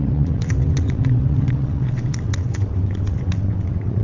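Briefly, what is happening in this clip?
Gray squirrel cracking and chewing seeds at a feeder: scattered sharp crunches and clicks, over a steady low hum.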